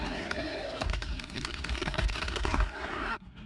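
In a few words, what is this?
chainsaw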